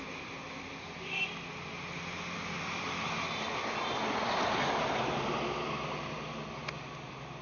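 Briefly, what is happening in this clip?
Road traffic going by.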